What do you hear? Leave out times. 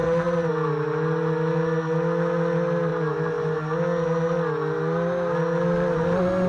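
Hobbyking FPV250 quadcopter's four brushless motors and propellers whining at close range, the pitch wavering with throttle.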